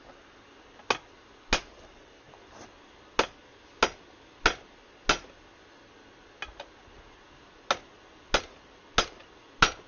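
Blacksmith's hand hammer striking a red-hot metal bar on an anvil while forging: about a dozen blows at a steady pace of under two a second, each ringing briefly. There is a short pause midway with two light taps.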